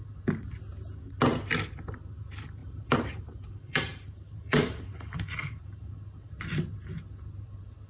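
Sharp, irregular knocks on a plastic cutting board, about seven spread over several seconds with the loudest near the middle. They are too uneven for steady chopping.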